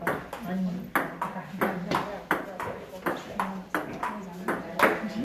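Table-tennis rally: the ball clicking sharply off the paddles and table in a steady back-and-forth rhythm, about three hits a second.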